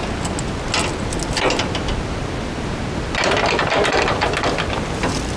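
Light clicks and clatter from hands working the controls and wiring of a Ford 8N tractor before starting it. There are two single clicks, then a quick run of clicks and rattles about three seconds in. The engine is not yet running.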